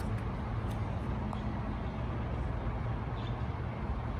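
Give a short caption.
Scania fire engine's diesel engine idling.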